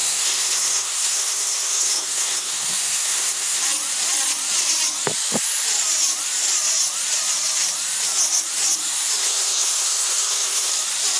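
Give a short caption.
Electric angle grinder with a sanding disc, abrading a carved wooden handrail section: a steady high motor whine over the rasp of abrasive on wood, swelling and dipping as the disc is pressed on and worked along the curve.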